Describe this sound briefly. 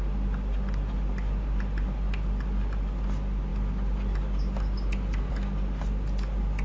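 Steady low electrical mains hum on an open microphone, with faint scattered ticks and clicks.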